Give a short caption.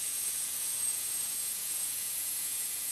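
CNC plasma cutter torch cutting 10 mm steel plate: a loud, steady hiss with a thin high whine.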